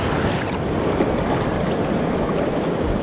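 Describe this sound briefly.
Ocean surf breaking and washing around, heard close up from among the waves.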